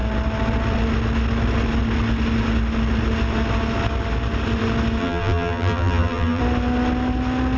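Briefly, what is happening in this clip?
Sports car engine running hard at speed on a road course. Its pitch climbs in long pulls and drops back several times, with a constant rush of wind and road noise.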